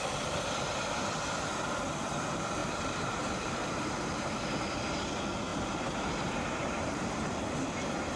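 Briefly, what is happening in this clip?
Narrow-gauge steam locomotive running.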